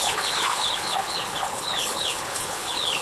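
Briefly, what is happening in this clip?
Small birds chirping throughout, many short, high, falling chirps.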